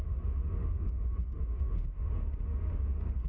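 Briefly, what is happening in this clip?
Wind rushing over the microphone of a handlebar-mounted camera on a fast road-bike descent, a steady low roar. A steady high whine sits underneath.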